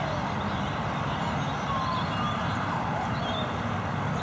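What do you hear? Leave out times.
Outdoor ambience.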